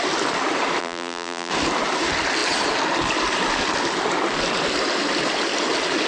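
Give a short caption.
Small rocky mountain creek flowing steadily, a continuous even rush of water over stones.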